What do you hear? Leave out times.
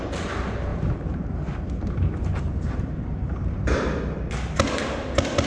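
Sharp pops of paintball markers firing.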